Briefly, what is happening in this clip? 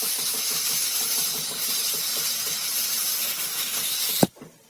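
Oxy-fuel cutting torch hissing steadily as it burns through the steel motorcycle frame, getting louder as it goes, with a few sharp clicks and cracks along the way.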